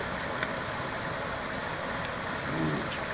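Steady rushing of muddy, rain-swollen stream water pouring over a low stone gabion weir in a small cascade.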